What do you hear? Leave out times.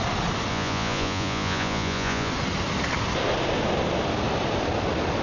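Steady rushing noise with a few faint knocks.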